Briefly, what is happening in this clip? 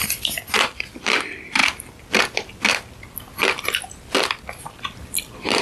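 Close-miked mouth chewing fish roe.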